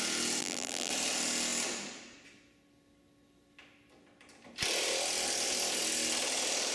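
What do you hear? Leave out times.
Cordless drill running hard in two long bursts as it drives bolts tight into T-nuts.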